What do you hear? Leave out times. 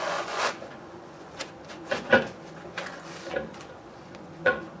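Foam pool noodle being pressed and worked onto the steel bar of a truck bed extension.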